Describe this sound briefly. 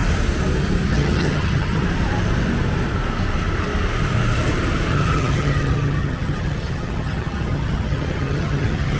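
Steady outdoor street ambience with a low traffic rumble.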